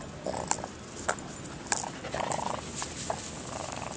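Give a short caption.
A dog snuffling and sniffing close to the microphone in several short bouts, with a few sharp clicks and knocks.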